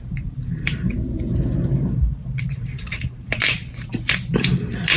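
Close-up eating sounds from snow crab legs: the shell being cracked and crunched open, with soft chewing. Several short sharp cracks come in the second half.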